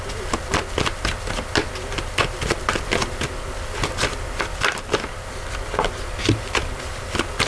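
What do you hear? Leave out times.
Tarot cards being shuffled and dealt face down onto a cloth: irregular sharp clicks and snaps of the cards all through, over a steady low hum.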